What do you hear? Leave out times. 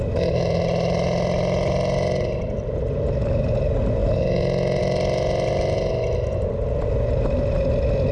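Cammed Camaro SS V8 running through an MBRP exhaust, heard close at the tail at highway speed. The exhaust note climbs in pitch under throttle and drops back several times.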